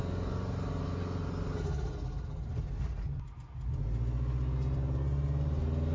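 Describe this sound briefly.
Turbocharged 2.5-litre flat-four of a 2005 Subaru Forester XT, fitted with a VF39 turbo, pulling through the gears heard from the cabin: the engine note climbs under throttle and breaks off at each gear change, several times over. The GrimmSpeed bypass valve releases boost as the throttle closes for the shifts.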